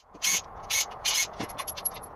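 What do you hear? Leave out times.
Ratchet wrench and socket working the connecting-rod cap bolts on a bare engine block: scattered metal clicks and clinks.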